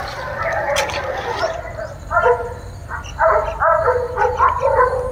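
A dog barking repeatedly in short barks, starting about two seconds in.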